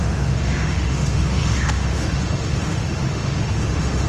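Outdoor background noise: a steady low rumble, with two short high chirps that fall in pitch, about one and two seconds in.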